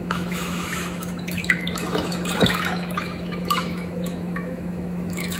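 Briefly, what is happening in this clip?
Thin stream of liquid cake batter pouring from a plastic measuring jug into a glass baking dish, trickling and dripping softly, with a few faint ticks. A steady low hum runs underneath.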